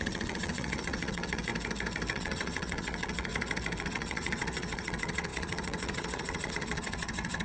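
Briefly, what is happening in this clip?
A model Rider-Ericsson hot air engine (a PM Research 1/10-scale copy of an 1895 water-pumping engine) running steadily on the heat of its alcohol burner. It makes a fast, even mechanical clatter as the flywheel and linkages turn and drive its little water pump.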